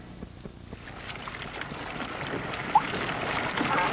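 Outdoor courtyard ambience on a film soundtrack fading in: an even hiss with many small clicks and taps, a brief rising chirp about three seconds in and another short call about a second later.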